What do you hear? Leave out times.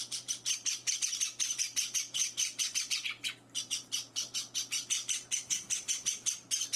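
Java sparrow chicks giving begging calls while being hand-fed.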